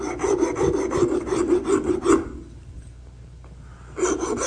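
Iwasaki rasp cutting the edge of a wooden board in quick, even strokes: a run of rasping for a couple of seconds, a short pause, then a second run near the end.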